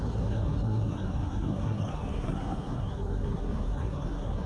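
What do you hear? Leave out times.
Jet ski engine running steadily at cruising speed over the hiss of water along the hull.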